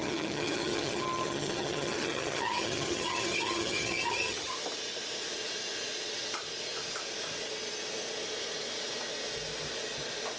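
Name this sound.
steamer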